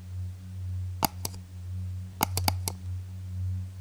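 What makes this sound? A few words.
hum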